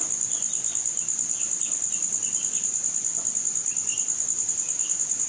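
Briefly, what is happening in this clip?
Insects trilling steadily in one high, continuous note.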